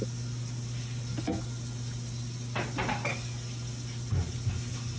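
Serving utensils clinking and knocking against a plate, about seven short knocks with the loudest about four seconds in, as sliced chicken breast is laid over pasta. A steady low hum runs underneath.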